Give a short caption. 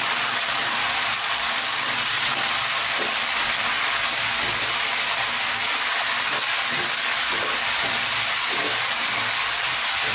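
Chicken strips and bell peppers sizzling in a nonstick wok as they are stir-fried, turned with a wooden spatula that knocks softly against the pan.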